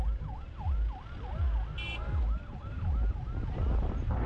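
A fast yelping siren from a vehicle in a road convoy, its pitch dipping and rising about four times a second, over low vehicle rumble. A short high horn toot sounds about halfway through.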